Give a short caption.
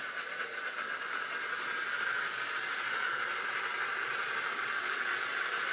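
Model railway goods train running past close by, its electric motor and wheels on the track making a steady mechanical whirr and rattle.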